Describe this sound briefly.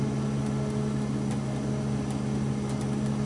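Diesel engine and drivetrain of a Ponsse Ergo forestry harvester running steadily as the machine drives along, heard from inside the cab as an even low hum.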